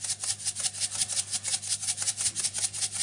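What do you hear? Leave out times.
Salt being shaken from a handheld salt container over raw salmon pieces in a pot.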